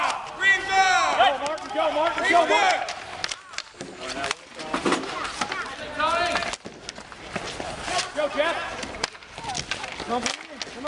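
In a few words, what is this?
voices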